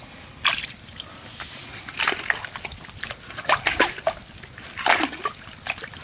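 Wet mud and water sloshing and splatting in irregular bursts as a bowl is scooped through a muddy hole by hand, the loudest splash about four and a half seconds in.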